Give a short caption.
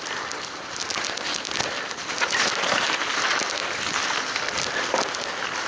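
Mountain bike tyres rolling over a slushy, icy road: a steady crackling hiss with many small clicks and rattles.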